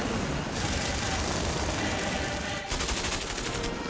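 Rapid machine-gun fire amid a dense wash of battle noise in a film battle soundtrack, with a fresh fast burst of shots starting about three seconds in after a brief dip.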